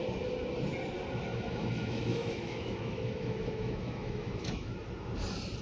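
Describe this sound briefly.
Tobu 10030 series electric train running, heard from inside the car.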